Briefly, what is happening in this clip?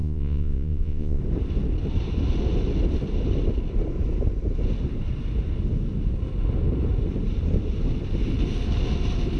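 Wind rushing over a camera microphone in paraglider flight: a loud, steady low rumble of air.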